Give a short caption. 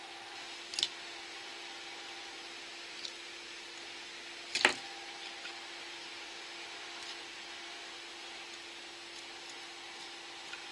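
Steady low hum with scattered light clicks and taps from handling a nail polish bottle and brush while polish is brushed onto a fingernail.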